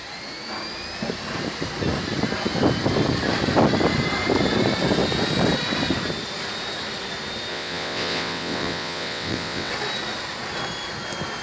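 Safari ride truck moving along its track: steady engine and road noise with a high whine that slowly glides up and down in pitch. Heavier low rumbling and knocking builds up and is loudest between about two and a half and six and a half seconds in.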